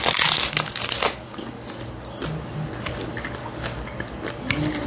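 Teeth tearing off a bite of flour tortilla close to the microphone, a loud ripping burst lasting about a second, followed by quiet chewing.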